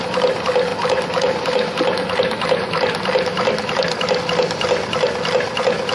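Homemade Stirling engine running, with a steady rhythmic pulse of about three strokes a second. Air hisses as it leaks past the power piston's double O-ring seal.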